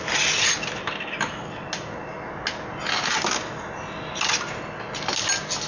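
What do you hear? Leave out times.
Handling noise from a large multilayer motherboard and a soldering iron.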